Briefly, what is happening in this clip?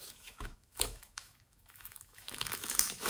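Homemade slime mixed with foam beads being squeezed, stretched and kneaded by hand.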